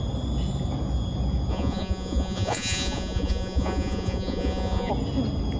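A golf driver striking a teed-up ball: one sharp crack about two and a half seconds in. Insects hum steadily throughout.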